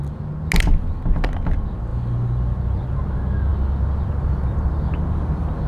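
A plastic screw cap on a bottle of Prime hydration drink cracking open with one sharp click about a second in, followed by a couple of lighter clicks, over a steady low background rumble.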